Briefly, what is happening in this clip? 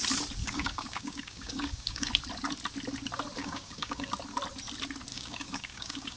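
A calf sucking milk from a hand-held feeding bottle: wet slurping and smacking, with many small irregular clicks.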